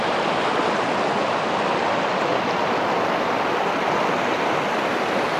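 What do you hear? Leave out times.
Fast-flowing stream in full flow, rushing and splashing over stones.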